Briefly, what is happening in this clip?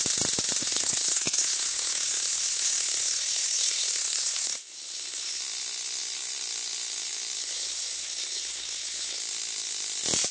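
Handheld stun gun discharging, its electric arc crackling as a rapid string of clicks across the prongs pressed to an iPhone X's metal frame. It runs in long bursts.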